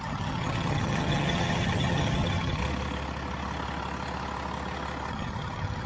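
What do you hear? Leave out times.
Detroit Series 60 12.7-litre inline-six turbo diesel running on an engine test stand.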